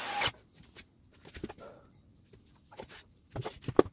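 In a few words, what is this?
drill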